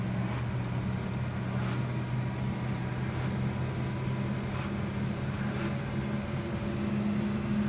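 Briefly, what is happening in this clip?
Large truck engine running steadily under way, heard from inside the cab.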